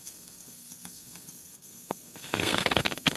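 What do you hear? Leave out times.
Handling noise as a flip phone is picked up off a cloth: faint scattered clicks.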